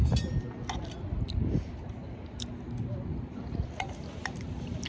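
A person chewing a mouthful of pasta, with a few sharp metal clinks of a fork against a stainless steel food jar. The loudest clink comes about four seconds in, with another just after it.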